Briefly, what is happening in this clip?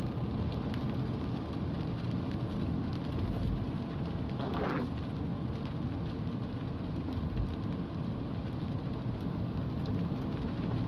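Steady low rumble of a car driving on a wet road in light rain, heard from inside the cabin: road and tyre noise with rain on the car.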